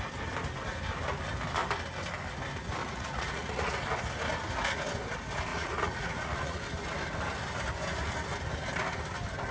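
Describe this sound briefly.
Steel wheels of a Case steam traction engine rolling slowly over gravel, a steady crunching with many small crackles and pops as the stones are crushed.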